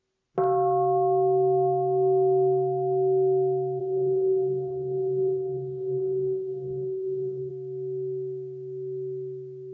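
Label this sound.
bell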